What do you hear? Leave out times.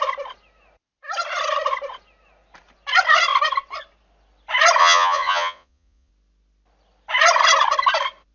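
Animal calls.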